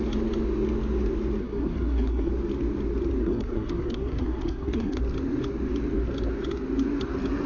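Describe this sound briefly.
Silence.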